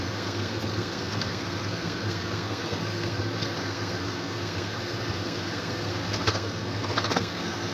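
A wooden spatula stirs a steaming spinach and lentil mixture in a pan on a gas hob, over a steady low hum and hiss. A few light taps come near the end as the spatula is lifted out.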